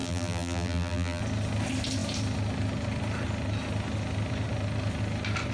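Coconut oil being poured into a clay cooking pot, a faint liquid pour over a steady low hum.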